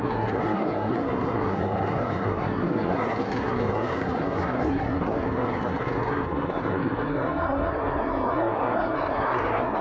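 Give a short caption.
Twin turbofan engines of a Blue Angels F/A-18 Super Hornet on a display pass: a loud, steady jet roar.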